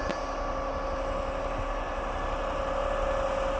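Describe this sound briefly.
Distant diesel locomotive running at low speed.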